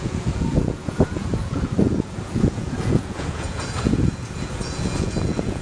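Kiddie roller coaster train rattling and rumbling along its steel track, a dense run of irregular knocks, with some wind on the microphone.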